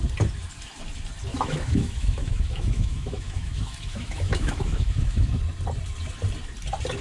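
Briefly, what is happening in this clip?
Seawater sloshing and slapping against the side of a fishing boat, an uneven, churning wash with a strong low rumble.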